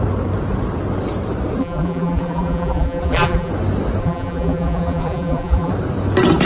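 Steady city street ambience with a low hum, broken by a single sharp knock about halfway through and a quick double knock near the end.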